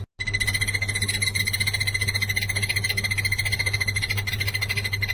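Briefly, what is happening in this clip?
Takur tenggeret (yellow-eared barbet) calling.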